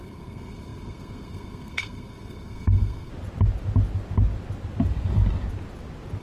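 Handling noises from a circular sock knitting machine: one sharp click, then, about a second later, a run of about six knocks and clicks as the needles and metal parts are worked by hand.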